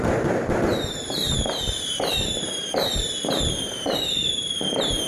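Fireworks going off in quick succession. A dense crackle gives way about a second in to a run of whistles, each falling in pitch, about two a second, with sharp bangs between them.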